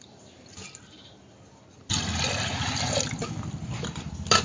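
Water poured into an aluminium pressure cooker over split lentils, starting suddenly about two seconds in as a steady rush, with a few sharp clinks near the end.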